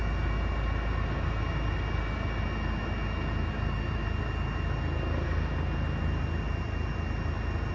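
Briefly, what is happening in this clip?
Helicopter heard from inside the cabin in flight: a loud, steady drone of the turbine engine and rotor, with a low rumble under several steady whining tones.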